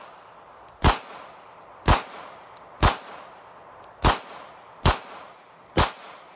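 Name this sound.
pistol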